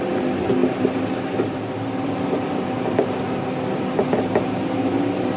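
A small electric motor humming steadily, with scattered light clicks and taps over it.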